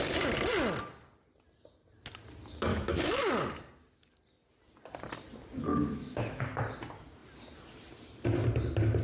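Impact wrench spinning the lug nuts off a car's steel wheel: four short runs about three seconds apart, one per nut, with the pitch falling as some of the runs end.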